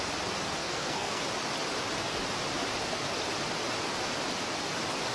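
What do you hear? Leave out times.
Muddy flash-flood water rushing steadily down a rocky stream channel, a constant loud rush.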